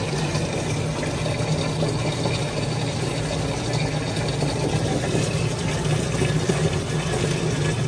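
Water vending machine filling a 5-gallon plastic jug: a steady stream of water pouring into the jug over the steady hum of the machine's pump. Near the end the hum starts pulsing about twice a second.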